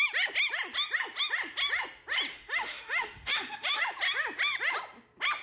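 Lhasa apso puppies yapping in rapid, high-pitched yips, several a second, with a brief pause about five seconds in: the noise of puppies play-fighting.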